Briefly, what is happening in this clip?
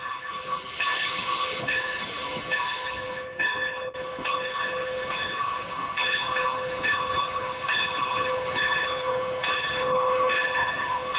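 Steam locomotive drawing closer with its bell ringing steadily, the ringing growing louder as it approaches.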